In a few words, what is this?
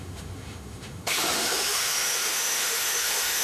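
electric drill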